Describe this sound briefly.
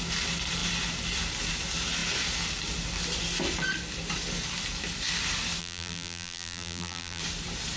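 Shredded carne seca sizzling as it fries with golden onions in a stainless steel frying pan, stirred and scraped with a silicone spatula.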